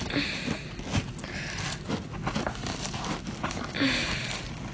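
Padded mailer being pulled and crinkled by hand in attempts to tear it open, in short bouts of rustling with scattered faint clicks and taps; it does not give way.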